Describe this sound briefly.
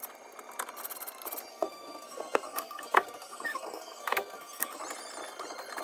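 Scattered clicks and knocks with short squeaks from wooden bed rails and metal hardware being handled during bed-frame assembly.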